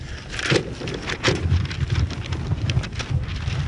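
Wind buffeting the microphone in gusts, with a few brief rustles about half a second to one and a half seconds in.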